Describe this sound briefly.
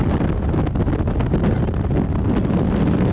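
Loud, steady rush of freefall wind blasting across a skydiver's camera microphone at terminal speed.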